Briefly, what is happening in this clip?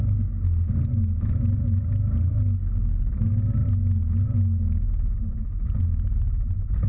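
CFMOTO Gladiator X8 ATV's V-twin engine pulling the machine over gravel and grass, its revs rising and falling again and again, over a heavy low rumble.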